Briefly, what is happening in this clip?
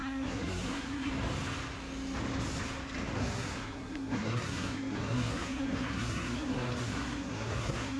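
Steady drone of sawmill machinery running, with a constant low hum throughout.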